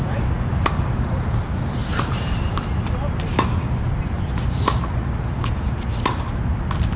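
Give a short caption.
Tennis balls being struck by racquets and bouncing on a hard court: sharp pops at irregular intervals, a few of them louder, over a steady low rumble.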